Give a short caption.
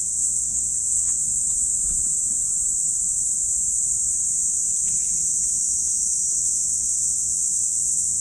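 Steady high-pitched insect chorus droning without a break, with a few faint scattered clicks beneath it.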